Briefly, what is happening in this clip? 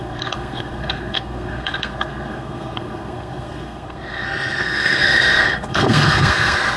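Light, irregular clicks from a Rockit 99 delid tool as its screw is turned against a 7700K's heat spreader.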